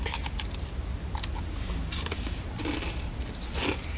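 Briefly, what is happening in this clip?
Close-up chewing of a crunchy ginger nut biscuit.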